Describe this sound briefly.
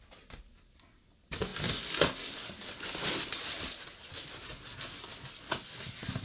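A cardboard box and its packing being handled and unpacked.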